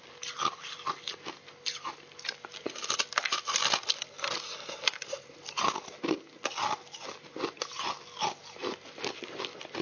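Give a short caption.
Close-miked biting and chewing of hard ice chunks coated in matcha powder: a dense, irregular run of crisp, loud crunches.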